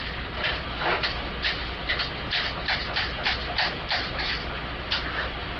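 Light, sharp clicks and taps at an uneven pace, about two or three a second, over a quiet room background.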